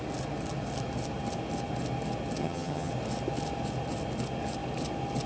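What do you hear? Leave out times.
Soft-bristled toothbrush scrubbing the gold pins of a Ryzen 5 3600 CPU wet with isopropyl alcohol, cleaning thermal material off them.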